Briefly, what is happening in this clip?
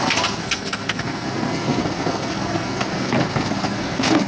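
Faun Variopress rear-loader garbage truck running with a steady machine hum, over repeated knocks and clatters as waste bins are emptied into it.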